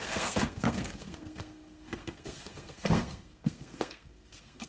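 Cardboard model-kit boxes being handled and set down against a shipping carton: a few knocks and scuffs, the loudest knock about three seconds in.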